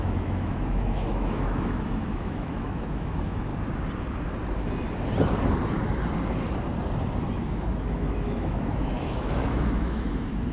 Soundscapes > Urban
20240429 0919 cars phone microfone take1
trafic near Cinema Verde in Viana do Castelo, captured at 2 meters with a phone microfone
atmophere, field